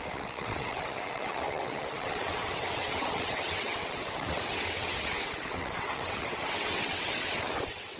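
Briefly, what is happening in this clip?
Indian Railways express train, an electric locomotive hauling ICF coaches, passing through a station at speed.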